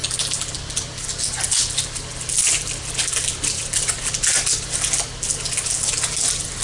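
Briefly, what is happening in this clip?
Foil wrapper of a Bowman baseball card pack crinkling and crackling as it is handled and torn open, with scattered sharp crackles.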